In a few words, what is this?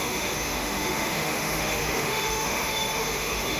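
vacuum cleaner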